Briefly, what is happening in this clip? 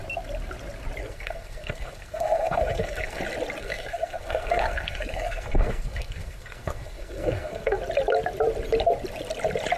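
Water heard underwater: continuous bubbling and gurgling.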